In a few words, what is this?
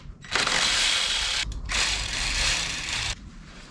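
ratchet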